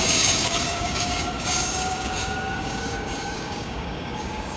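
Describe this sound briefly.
CRH1A-A high-speed electric train pulling away. Its Bombardier IGBT-VVVF traction equipment gives a whine that rises in pitch as it accelerates, over a steady rail rumble.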